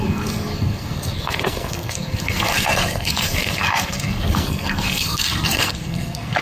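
Bare feet squelching and splashing in wet mud and shallow water, a scatter of short wet steps.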